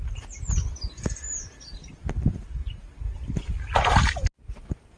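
Birds chirping, with a few short falling calls in the first second or so, over low handling thumps. About four seconds in, a brief splash as a big rohu is lowered back into the river water, cut off suddenly.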